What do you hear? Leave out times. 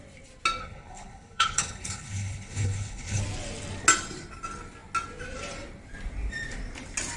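Steel ladle clinking against a stainless steel pot and bowl while curry is scooped out and poured, in irregular metallic clinks with a short ring.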